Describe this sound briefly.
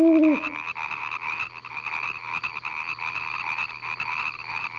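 Jungle-night nature-sound recording.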